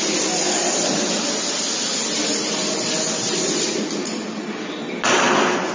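Blackboard duster rubbing over a chalkboard, a steady soft hiss for about four seconds. After a short lull, chalk starts striking the board about five seconds in, two sharp strokes, as writing begins.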